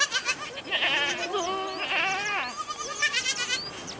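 A flock of sheep and goats bleating, several animals calling one over another, some calls quavering and others drawn out.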